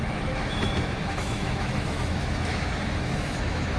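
Steady low vehicle rumble heard inside the cabin of a parked Toyota Innova Hycross that is switched on, with a faint steady hum over it.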